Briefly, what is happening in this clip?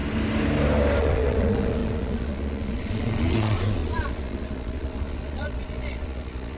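Small motor scooter engine running while riding slowly along a road, its note rising and falling, with passing traffic.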